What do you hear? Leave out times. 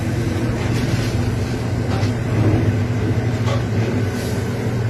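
Steady low mechanical hum with a few faint ticks.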